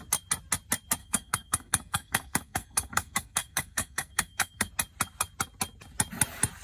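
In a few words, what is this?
clicking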